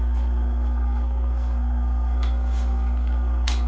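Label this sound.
vacuum pump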